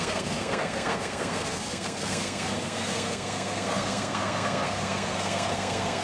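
An engine running steadily: a continuous low drone with even mechanical noise over it.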